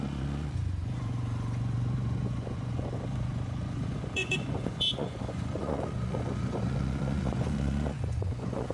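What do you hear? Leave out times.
Bajaj Pulsar N160 motorcycle's single-cylinder engine running under way, heard from the bike, its note rising and falling with the throttle over rushing wind.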